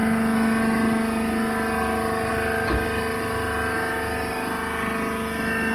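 Hydraulic wood-shavings baler's power unit, its electric motor and pump running with a steady, even hum. A single light click sounds a little past the middle.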